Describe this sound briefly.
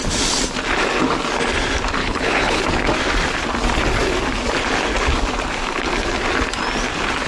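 Mountain bike rolling along a dirt trail: tyres crackling over gravel and dirt.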